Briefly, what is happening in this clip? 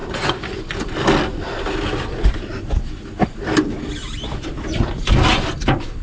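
Metal parts and wiring in a 1966 Ford F350's engine bay being handled: scattered clicks, taps and scrapes, with a few dull thumps.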